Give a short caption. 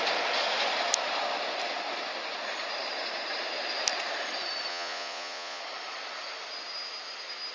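Steam-hauled passenger train passing at speed.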